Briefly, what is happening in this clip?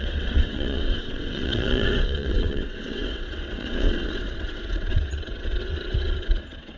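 Dirt bike engine revving up and easing off again and again while riding a trail, over a low rumble.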